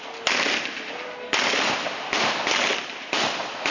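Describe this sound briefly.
Handgun shots on an IPSC practical shooting stage: dozens of sharp cracks, each with a short echo, fired in quick irregular strings with brief pauses between them.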